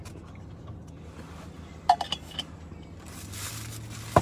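Food and drink being handled inside a car: a few short clicks and knocks with a light clink about two seconds in, rustling building toward the end, and one sharper click near the end, over a steady low hum.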